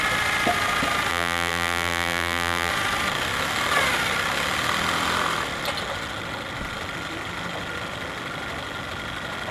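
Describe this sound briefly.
Steam winch on a 2-inch-scale Shay locomotive, driven by a small PM Research 5BI steam engine, running with a whine that glides up and down in pitch.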